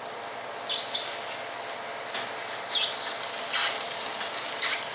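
A quick, irregular run of short high chirps, each sliding downward in pitch, starting about a second in, over a steady background hum.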